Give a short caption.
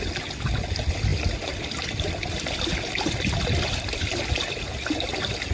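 Water pouring steadily from a spa pool's sheer waterfall spout and splashing into the pool.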